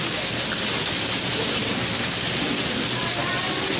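A steady, even hiss like falling rain, with no voice over it.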